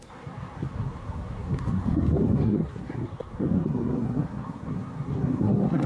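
Wind blowing across an outdoor microphone: an uneven low rumble that swells and drops.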